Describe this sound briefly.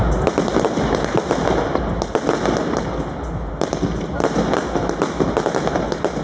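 Bon Fireworks 'Blessing Pearls' firework cake firing its shots in quick succession.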